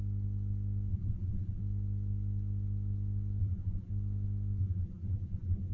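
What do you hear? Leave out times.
A steady low electrical hum runs throughout.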